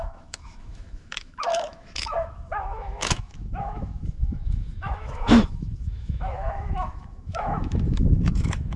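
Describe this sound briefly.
Beagles baying on a rabbit chase: repeated bouts of pitched, howling barks, with a few sharp clicks in between.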